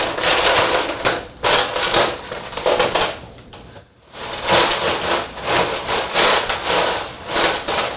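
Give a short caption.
Ice cubes and ice water churning against a stainless steel brew pot as it is swirled in a plastic tub of ice to chill the wort.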